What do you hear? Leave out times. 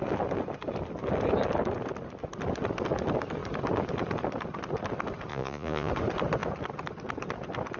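A horse's hooves beating rapidly and continuously on a dirt road as it runs at speed under a rider, heard over a steady rushing noise.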